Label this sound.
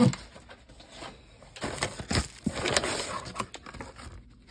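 packing paper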